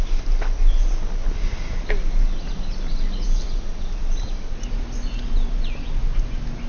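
Outdoor ambience: several birds chirping and calling in short scattered notes over a constant low rumble, with a few faint clicks.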